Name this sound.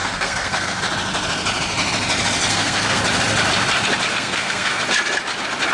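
steam train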